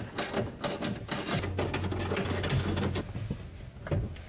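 A run of irregular light clicks and knocks as hands handle parts by the floor, thinning out about three seconds in.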